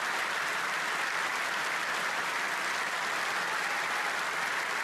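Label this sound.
audience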